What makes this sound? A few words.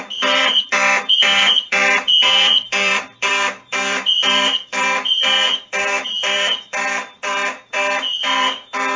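fire alarm horn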